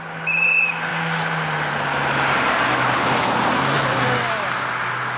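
Ford Focus rally car's engine working hard as the car approaches and passes along a tarmac stage, growing louder toward the middle. Its note drops in pitch about one and a half seconds in. A brief high-pitched chirp sounds about half a second in.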